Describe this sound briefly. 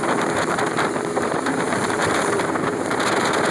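Motorboat running at speed: a steady engine drone under a loud rush of wind and water spray, the rush swelling at times.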